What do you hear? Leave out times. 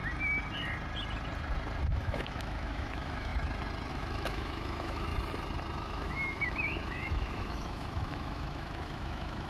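Outdoor background.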